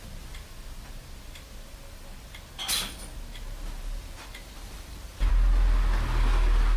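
A single clack about three seconds in, then a loud rumbling rattle that starts suddenly near the end as a bicycle is wheeled right past.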